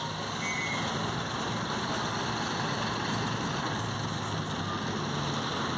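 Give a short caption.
Diesel city buses running at a bus stop amid street traffic.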